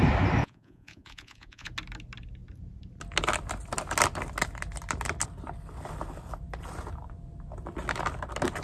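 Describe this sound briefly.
Typing on a computer keyboard: bursts of rapid key clicks broken by short pauses.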